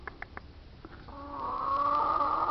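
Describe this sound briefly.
Hens in a coop clucking, with quick runs of soft ticks.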